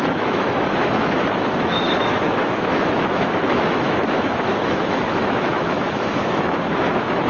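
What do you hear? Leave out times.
Steady wind rushing over the microphone of a moving motorcycle, mixed with road noise, at a constant level throughout.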